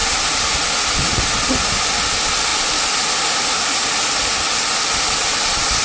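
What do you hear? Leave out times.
Steady rushing of a small waterfall pouring over a wide rock ledge into a pool, with a few brief low bumps.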